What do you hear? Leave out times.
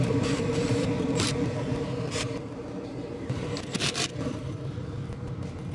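Rooftop gas pack unit running with a steady hum after relighting, while its access panel is screwed shut with a cordless drill: short runs of the drill and several sharp clicks.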